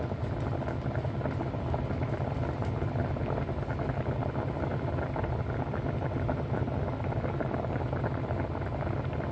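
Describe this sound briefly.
Rice boiling in a pot of water: a steady, even bubbling and crackling.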